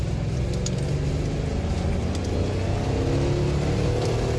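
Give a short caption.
Land Rover Discovery 2's 4.6-litre V8, fitted with a performance camshaft, remapped ECU and Magnaflow exhaust, accelerating hard from first gear, heard from inside the cabin.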